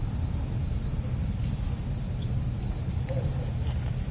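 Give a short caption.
Steady, high-pitched shrill of a night insect chorus, unbroken throughout, over a low steady rumble.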